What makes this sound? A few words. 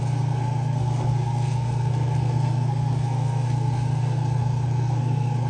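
stirring spoon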